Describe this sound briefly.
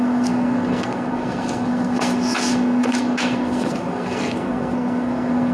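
Light metallic clicks and rattles of hand work as the mounting bolts of a new throttle body are fitted by hand, over a steady hum. The clicks are scattered.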